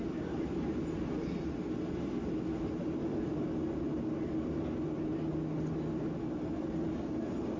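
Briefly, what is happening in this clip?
Cabin noise of a Boeing 737-700 during taxi, its CFM56-7B jet engines running at low thrust.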